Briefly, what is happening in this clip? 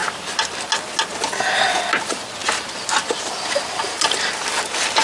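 Small metal clicks and clinks of hand tools on steel brake line fittings as a replacement line is fitted at the front wheel, scattered and irregular.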